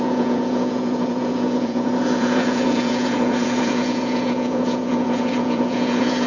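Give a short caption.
A small motor-driven fan hums steadily with a low drone.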